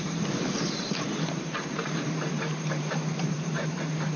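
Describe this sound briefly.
Spinning reel being worked after a cast.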